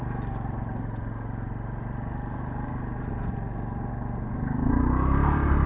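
Motorcycle engine running at low revs, then revving up louder and higher in pitch about four and a half seconds in.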